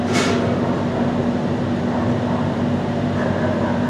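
Steady mechanical hum with a constant low tone, and a brief hiss just after the start.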